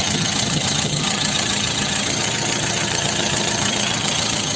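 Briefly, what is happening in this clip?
Renault petrol engine, of the kind fitted to the Super 5, R9, R11 and R19, idling steadily.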